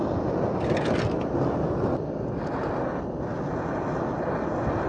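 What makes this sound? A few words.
blowtorch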